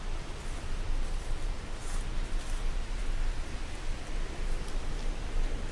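Wind buffeting the microphone: a rumbling rush that rises and falls in uneven gusts.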